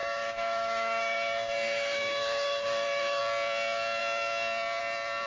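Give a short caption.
Federal Signal 500-series fire-hall siren sounding a steady alert at full speed: a continuous chord of two steady tones with no rise or fall in pitch, the signal sounded for a tornado warning drill. It is heard through an old cassette recording, dulled in the highs.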